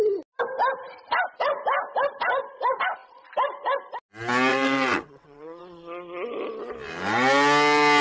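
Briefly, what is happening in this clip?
A run of different animal calls, one after another. Short sharp calls come first.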